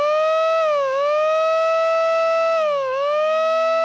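Impact Alarm Horn, a handheld battery-powered siren horn, sounding a loud, steady siren wail. It reaches full pitch in the first moment, dips briefly in pitch twice (about a second in and again about three seconds in), and returns to the same held tone each time.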